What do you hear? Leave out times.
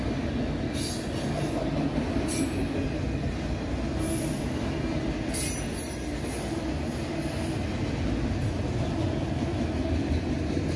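Freight train of autorack cars rolling past at steady speed: a continuous rumble of steel wheels on rail, with a few short high-pitched wheel squeals.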